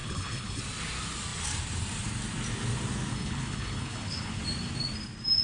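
Steady rumble of passing road traffic, with a brief high squeal near the end.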